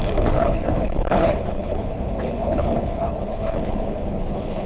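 Volvo 8900LE city bus underway: a steady loud rumble of engine and road noise with a droning tone, and one sharp knock about a second in.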